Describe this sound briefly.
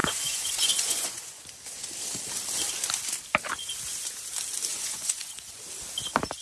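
Dry grass and reed stalks rustling and brushing in uneven bursts as someone pushes through dense vegetation, with a few sharp snaps.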